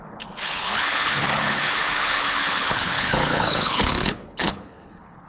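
Cordless drill driving a roofing screw through steel sheet-metal flashing. The motor runs for about three and a half seconds, its pitch sinking slightly as the screw seats, then stops, followed by one short blip of the trigger.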